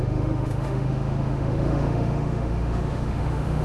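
Honda Winner X's 150 cc single-cylinder engine running steadily as the motorcycle is ridden along a street, with a low, even hum.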